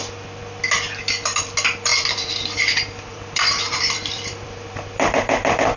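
Table knife scraping soft cream cheese out of a small ceramic dish into a glass mixing bowl, with scattered scrapes and clinks of metal on the dish. Near the end comes a quick run of about six sharp taps of the knife against the bowl.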